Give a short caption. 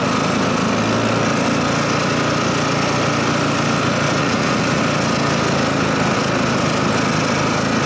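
Snowmobile engine running steadily while under way.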